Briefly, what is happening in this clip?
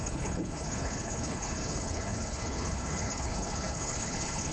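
Goodyear Blimp's piston engines and propellers running steadily.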